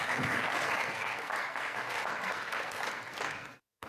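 Audience applauding, a dense patter of many hands clapping that stops suddenly near the end.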